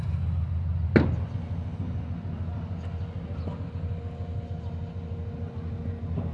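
A steady low engine drone, with a single sharp knock about a second in.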